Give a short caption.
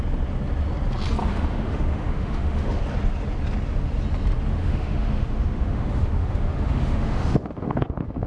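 Loud, steady wind noise and road rumble from inside a moving car.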